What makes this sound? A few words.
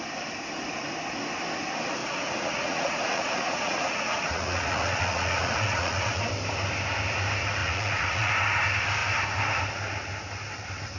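pressure washer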